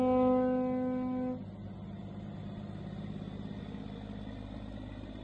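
ERF lorry's horn sounding one long steady note that cuts off about one and a half seconds in, followed by the truck's diesel engine running steadily as it drives by.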